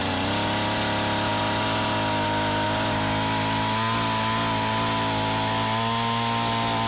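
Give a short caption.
Gas-powered ice auger running at full throttle as it drills a hole through the lake ice.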